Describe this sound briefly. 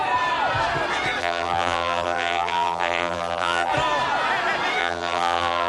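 Crowd of spectators shouting and cheering, many voices overlapping, with occasional low thumps.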